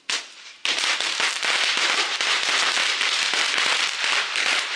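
A 'chat chat' crackling firecracker going off on the ground: a couple of sharp pops, then about a second in a dense, rapid crackle of many small pops. It keeps going and dies away at the very end.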